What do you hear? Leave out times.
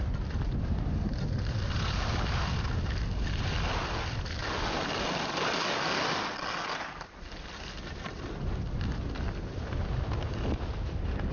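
Wind buffeting the microphone of a skier's camera during a fast downhill run.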